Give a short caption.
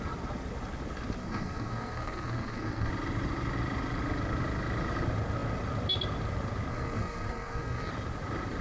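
Suzuki Gixxer single-cylinder motorcycle engine running steadily while riding, with road and wind noise.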